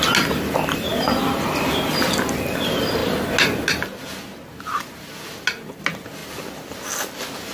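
Metal chopsticks clicking and scraping against a stainless steel tray as noodles are stirred and picked up, with one sharp clink about three and a half seconds in and lighter clicks after, over chewing.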